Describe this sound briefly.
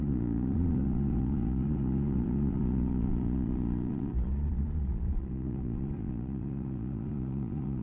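Motorcycle engine running under way.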